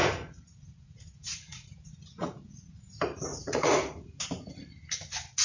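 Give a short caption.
Metal parts handled on a wooden workbench while an electric motor is being taken apart.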